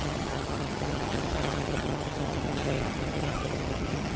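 Steady road traffic noise: an even low rumble of passing vehicles.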